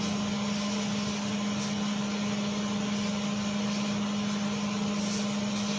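Steady background hum with a constant low tone and a light hiss: room tone.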